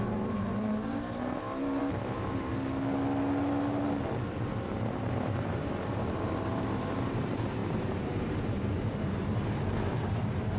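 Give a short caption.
Sports car engine at hard throttle heard from inside the cabin on a racetrack, its pitch climbing through gear after gear in quick upshifts.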